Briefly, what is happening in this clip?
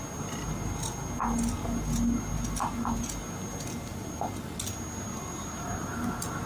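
Serrated knife cutting small pieces off a bitter gourd held in the hand, the pieces dropping into a plastic bowl.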